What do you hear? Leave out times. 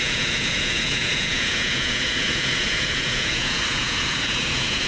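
A hot air balloon's propane burner firing.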